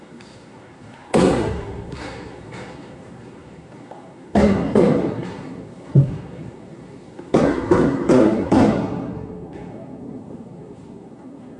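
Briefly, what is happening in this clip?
Steinway grand piano struck in sparse, hard attacks that ring on and fade away.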